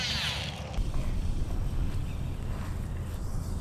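Wind buffeting the microphone, a steady low rumble that grows stronger about a second in. A short, thin hiss is heard in the first second.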